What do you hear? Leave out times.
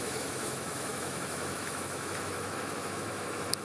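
Series III Land Rover heard from inside the cab, its engine and drivetrain running as it wades through a half-metre-deep flooded ford, with water washing and spraying around the vehicle.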